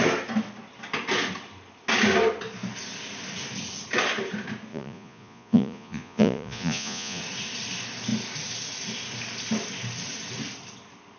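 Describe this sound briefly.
Dishes being washed at a kitchen sink: irregular knocks and splashes of dishes being handled under the faucet.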